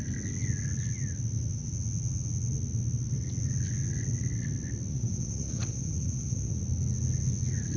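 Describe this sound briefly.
Steady high-pitched insect chorus with a gentle pulse.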